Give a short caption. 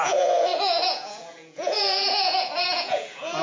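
A 14-month-old baby laughing in long, high-pitched laughs.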